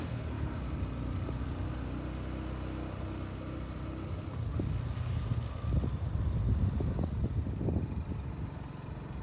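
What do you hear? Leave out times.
Engine of the vehicle carrying the camera, running along a wet road, its note rising and falling several times as it speeds up and slows.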